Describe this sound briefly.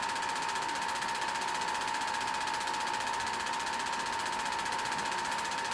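Home-movie film projector running steadily: a continuous mechanical clatter from the film transport with a constant high hum.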